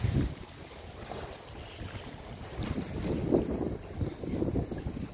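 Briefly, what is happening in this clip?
Wind buffeting the microphone over ocean surf.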